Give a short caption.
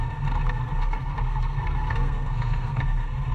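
Magni M-22 Voyager gyroplane's engine running steadily at taxi power.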